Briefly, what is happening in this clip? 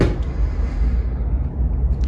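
Cordless drill driving screws into a plywood wall sheet: a couple of faint clicks.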